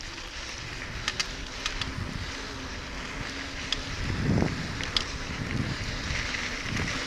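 Mountain bike riding down a dirt singletrack: tyre noise on the dirt and leaf litter with wind on the microphone, and scattered sharp clicks and rattles from the bike over bumps, with a louder gust or bump about four and a half seconds in.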